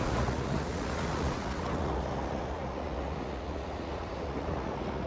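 Sea waves washing and breaking against the shore, a steady rushing surf, with wind buffeting the microphone.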